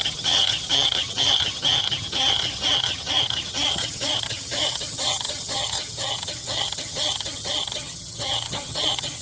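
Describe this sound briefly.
Insects calling outdoors.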